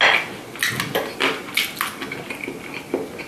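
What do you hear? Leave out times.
Metal fork clinking and scraping on a ceramic plate as food is cut and picked up: scattered sharp clicks and short scrapes.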